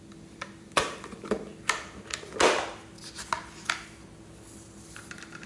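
Hard plastic toy case being handled and snapped open: a string of sharp plastic clicks and clacks, the loudest about two and a half seconds in. Near the end, a faint light patter as the case is tipped over the slime tray.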